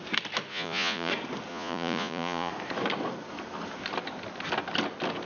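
Hand seam roller run along flashing tape to press it onto a window's nailing flange and the house wrap: a rough rolling rasp broken by many small crackles and clicks.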